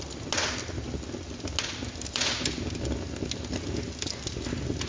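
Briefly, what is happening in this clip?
Fire crackling in a fireplace, with scattered sharp pops over a steady low rumble.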